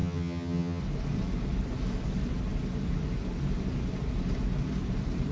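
Steady low rumble of room background noise with no distinct events.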